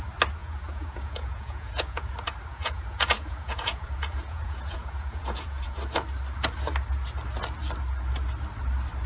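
Light metallic clicks and ticks, irregular and close together, as a wing nut and washer are turned by hand onto the bolt holding the subwoofer to the rear deck panel, over a steady low rumble.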